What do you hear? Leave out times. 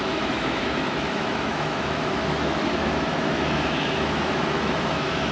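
Four Engine Alliance GP7200 turbofans of a Korean Air Airbus A380-861 running steadily at taxi power as the airliner taxis: an even jet noise with one held whining tone.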